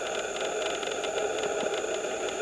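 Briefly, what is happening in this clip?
A motor running steadily in the background, with a few sharp clicks.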